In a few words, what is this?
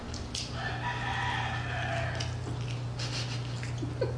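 animal call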